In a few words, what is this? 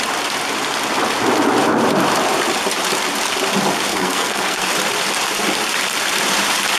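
hailstorm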